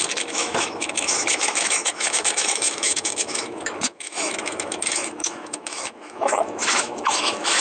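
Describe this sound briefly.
Hand tools on metal under a car: irregular sharp clicks, ticks and short scrapes in quick clusters, as a socket and ratchet work at the bolts of a rear motor mount.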